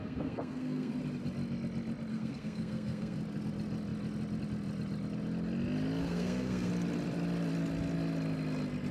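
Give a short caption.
Small Yamaha motor scooter engine running under way at low speed, its note rising and falling gently with the throttle.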